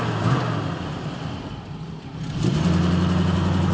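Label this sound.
car engine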